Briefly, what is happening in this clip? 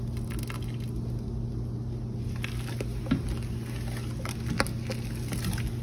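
Mash paddle stirring crushed grain and hot water in a stainless steel mash tun during mash-in, breaking up dough balls: soft sloshing and patter with scattered light clicks, over a steady low hum.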